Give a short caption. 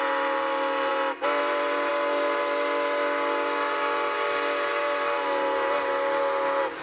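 Narrow-gauge K-36 steam locomotive hissing steam with a steady ringing note and slow, irregular chuffs as it works past.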